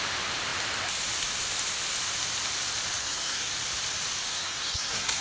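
Steady hiss of heavy rain and wind on oil palm fronds. A little over half a second in, the sound loses its highest hiss suddenly.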